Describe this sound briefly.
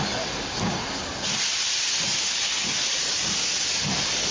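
Steam train of a BR Standard Class 4MT tank locomotive and coaches pulling away, with a regular beat that slowly quickens.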